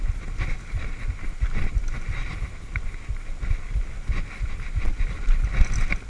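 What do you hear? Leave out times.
Mountain bike riding over a dirt singletrack, heard from a camera on the rider: a steady low rumble of tyres and wind on the microphone.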